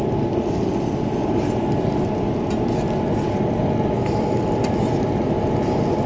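Downdraft ventilation fan of an EVO ventless griddle running steadily, a low rushing noise with a faint constant hum as it pulls air and steam across the griddle surface. A few light clicks of a metal spatula on the steel griddle top as slices of French toast are flipped.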